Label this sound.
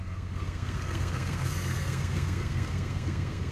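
diesel locomotive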